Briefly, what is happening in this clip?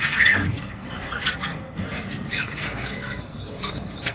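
Lovebirds chirping.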